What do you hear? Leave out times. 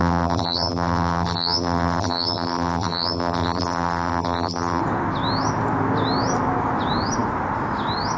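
A low steady hum with background ambience.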